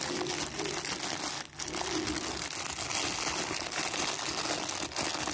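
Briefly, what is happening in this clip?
Clear plastic packaging bag crinkling and crackling as it is handled and pulled about.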